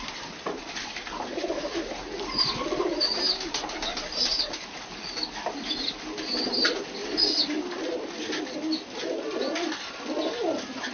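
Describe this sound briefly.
A flock of Baku fighting pigeons cooing continuously, many overlapping low warbling coos, with scattered light clicks.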